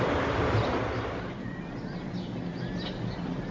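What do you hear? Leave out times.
A train of Pullman coaches rumbling past on the track.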